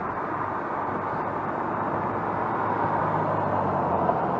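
Road traffic: a car passes, its engine and tyre noise swelling gently around three to four seconds in over a steady hiss of traffic.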